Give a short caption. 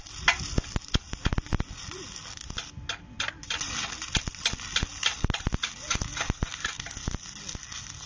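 Electric arc (stick) welding on mild steel pipe: the electrode's arc crackles and sizzles steadily as it runs a bead along the pipe joint.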